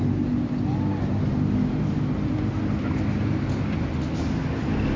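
Street traffic at a busy transport hub, with a heavy vehicle's engine running steadily as a low hum.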